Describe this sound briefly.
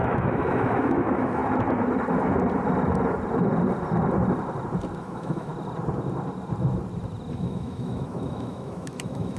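Thunder.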